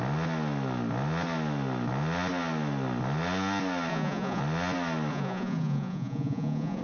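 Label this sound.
motorcycle engine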